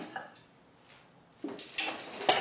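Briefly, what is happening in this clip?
Steel weight plates and chain clinking and knocking in irregular bursts as the stack is hoisted in pulls on a rope through a pulley.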